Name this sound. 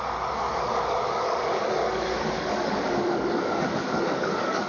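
train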